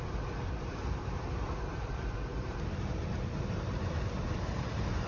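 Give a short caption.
Diesel box truck at highway speed, heard from inside the cab: a steady engine drone mixed with road and wind noise.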